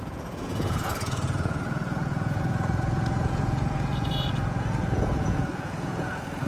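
Motorcycle running at a steady riding pace, with engine and road noise and a deep rumble of wind.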